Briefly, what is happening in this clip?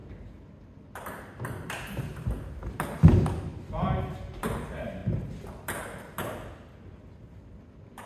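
Celluloid-style table tennis ball ticking off bats and bouncing on the table, sharp separate clicks with short echoes. The ball is bounced between points.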